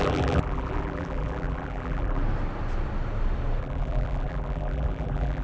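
Steady background hum of distant road traffic. A louder stretch cuts off abruptly under a second in, and the steady hum carries on after it.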